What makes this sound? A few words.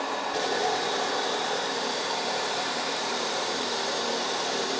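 milling machine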